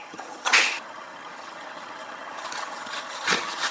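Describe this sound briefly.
Kitchen knife cutting and trimming raw leeks on a worktop, the crisp leek layers crackling as they are cut and peeled, in several bursts of short strokes with brief pauses between them.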